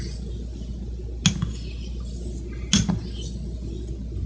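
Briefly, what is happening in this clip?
Steel straight razor worked in strokes on a wet Shapton Pro waterstone while setting a new bevel.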